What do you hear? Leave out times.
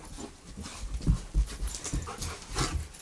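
A dog panting right at the microphone, with irregular bumps and rustling as fur rubs against the phone.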